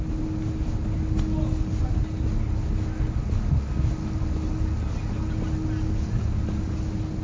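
Snowstorm wind buffeting the microphone as a continuous low rumble, with a faint steady hum running underneath that drops out briefly a few times.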